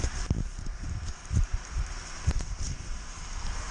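Wind buffeting the camera microphone: an uneven low rumble, with a few sharp knocks about half a second, a second and a half, and two and a half seconds in.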